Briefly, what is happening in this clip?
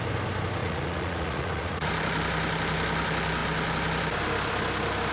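Engines of rotary snow-removal vehicles idling with a steady hum.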